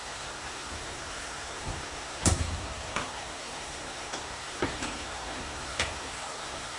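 Kitchen utensils being handled during cooking: about six light knocks and clicks, the loudest a little under two and a half seconds in, over a steady hiss.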